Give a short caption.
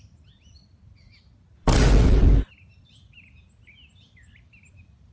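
Small birds chirping in the background.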